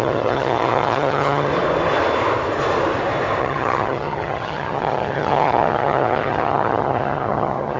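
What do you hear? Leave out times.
Twin turbofan engines of a Dassault Falcon 2000EX business jet spooling up to takeoff power.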